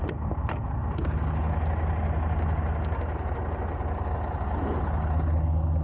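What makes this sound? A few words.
truck engine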